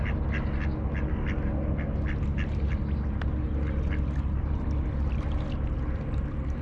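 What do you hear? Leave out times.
Ducks quacking on a pond in quick runs and single calls over a steady low background.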